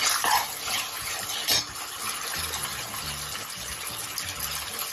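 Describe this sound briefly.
Metal slotted spoon clicking and scraping against a nonstick kadai as vegetables in sauce are stirred, over a steady sizzle from the pan.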